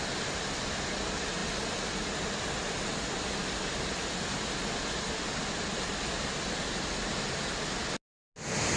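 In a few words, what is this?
waterfall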